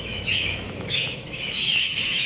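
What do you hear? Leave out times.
A flock of caged budgerigars chattering.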